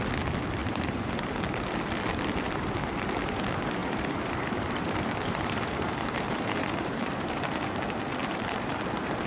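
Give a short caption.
Steady rain falling, an even hiss dotted with many small drop ticks.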